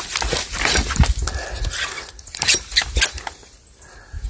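Crackling and clicks of a fishing rod and reel being worked against a whopper plopper snagged in a tree limb: dense crackle for about the first second and a half, then a few separate clicks.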